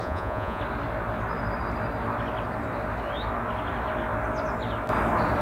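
Small songbirds at a winter feeding station giving a few faint, short chirps, one of them a quick upward sweep, over a steady background hiss. About four and a half seconds in, a louder rush of noise sets in.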